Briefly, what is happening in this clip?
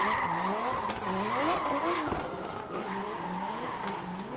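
Drift cars doing donuts: engines revving up and down in quick blips over the squeal of spinning, sliding rear tyres.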